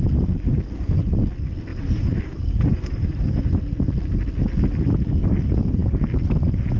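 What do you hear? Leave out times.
Mountain bike descending a dirt trail at speed: wind rumbling on the microphone, with tyres rolling over the dirt and the bike rattling and knocking over bumps throughout.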